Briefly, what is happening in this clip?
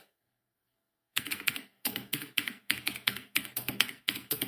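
Fast typing on a computer keyboard, in several bursts of rapid keystrokes separated by short pauses.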